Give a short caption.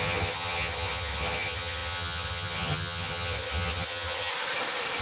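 Electric angle grinder running with a steady high whine, grinding the fresh weld on an exhaust pipe smooth.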